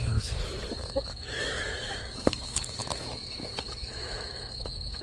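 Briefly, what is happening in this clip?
Roosting chickens giving a few soft, quiet calls, with scattered clicks and rustles close to the microphone.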